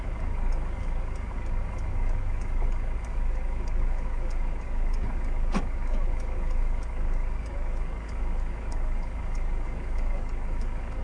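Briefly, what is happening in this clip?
Steady low rumble of a car idling at a standstill, heard from inside the cabin through a dashcam microphone.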